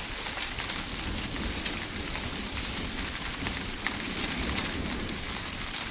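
Steady beach ambience: an even hiss with fine crackling throughout, with no distinct events.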